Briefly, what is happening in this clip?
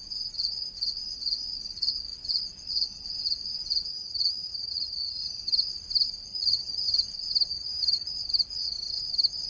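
Crickets chirping.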